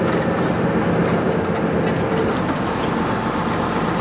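Tour coach engine and road noise heard from inside the cabin while driving through city traffic: a steady rumble with a droning hum. The low rumble deepens a little past halfway.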